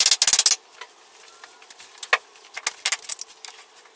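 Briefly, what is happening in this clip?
Ratchet straps being tightened and handled on a glue-up: irregular sharp clicks and knocks.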